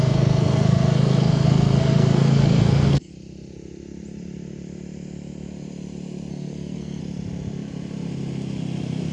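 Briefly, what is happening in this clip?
Motorcycle engine. The bike approaches, growing steadily louder.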